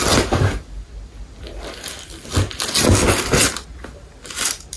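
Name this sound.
bedding rustle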